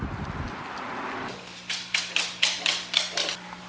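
A dog sniffing in a quick run of about seven short sniffs, over a steady low hum. The sniffing is preceded by a brief low rumble of wind.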